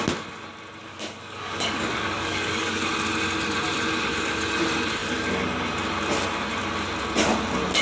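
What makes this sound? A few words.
pitching machine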